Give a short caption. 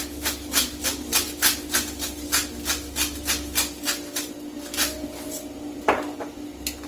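Hand-twisted pepper mill cracking black peppercorns.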